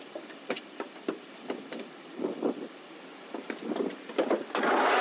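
Footsteps and light knocks on a van's bare steel cargo floor, then a loud rustling, scraping noise near the end.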